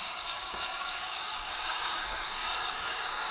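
Small steam saddle-tank locomotive hissing steadily as it lets off steam, with a few light mechanical clicks and clanks.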